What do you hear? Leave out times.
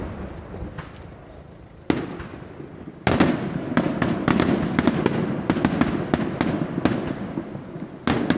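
Daytime aerial fireworks display: single shell bursts.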